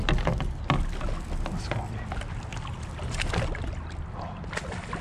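Water splashing and sloshing around a fishing kayak, in a string of short, irregular splashes and knocks over a steady low rumble.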